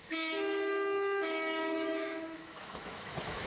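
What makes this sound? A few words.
train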